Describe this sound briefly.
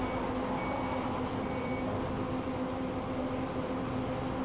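Tram running, a steady rumble with a constant electric hum.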